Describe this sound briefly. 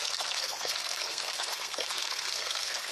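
Shallow stream running over pebbles and rocks: a steady, even trickling and splashing of water.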